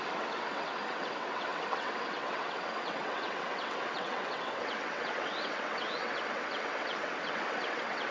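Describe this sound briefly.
Steady rush of flowing river water.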